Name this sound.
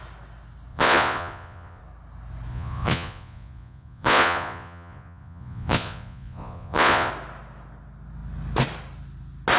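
firework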